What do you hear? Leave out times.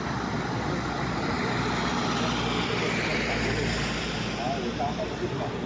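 A motor vehicle driving past close by in a city street.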